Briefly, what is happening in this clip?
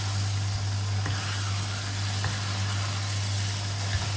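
Thick chilli sambal sizzling in a non-stick wok while a wooden spatula stirs and scrapes through it.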